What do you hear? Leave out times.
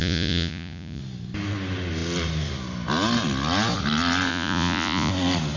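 Yamaha YZ250F four-stroke single-cylinder motocross bike being ridden hard, the engine revving up and falling back again and again as the rider opens and closes the throttle.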